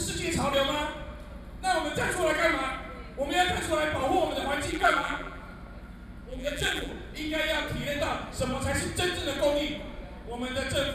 Different professionals are speeches against nuclear power, Zoom H4n+ Soundman OKM II